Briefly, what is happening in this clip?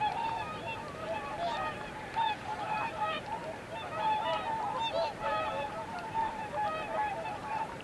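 A large flock of waterfowl calling continuously, many short honking calls overlapping into a steady chatter.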